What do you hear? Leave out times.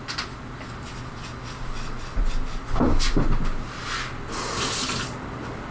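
Hot canola oil sizzling in a pot on the stove.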